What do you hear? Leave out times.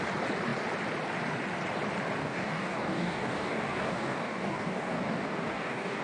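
Steady rush of a fast stream pouring as white water over and between rocks in a small cascade.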